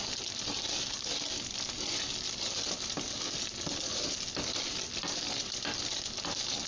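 Butter, milk and sugar syrup at a hard, foaming boil in a pot, bubbling and spitting while a wooden spoon stirs and scrapes through it. Scattered sharp clicks come through, more of them in the second half.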